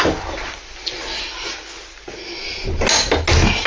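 A door being unlatched and opened: after a quiet stretch, two sharp clunks about three seconds in.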